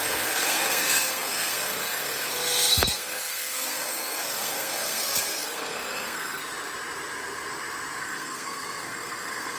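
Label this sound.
miter saw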